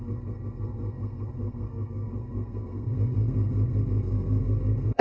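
Yamaha XJ6's 600 cc inline-four engine idling steadily, a little louder from about three seconds in, then shut off near the end.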